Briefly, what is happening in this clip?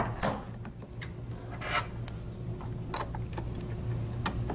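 Scattered clicks and knocks from a one-handed bar clamp being worked and plastic pump housing parts being handled, with a few short, louder rushes of noise. A faint steady hum runs underneath.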